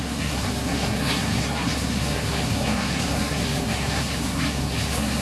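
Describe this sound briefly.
Aquarium filter pump running.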